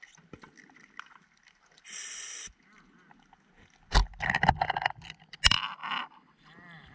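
Divers' breathing gear heard underwater: a short steady hiss of gas about one and a half seconds in, then a loud rush of bubbles lasting about two seconds, with scattered clicks and gurgles around it.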